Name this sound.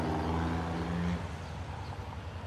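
diesel locomotive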